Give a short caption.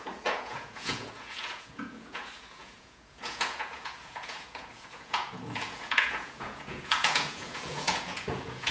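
Handling of a steel cutlass hand guard and hilt parts on a hide.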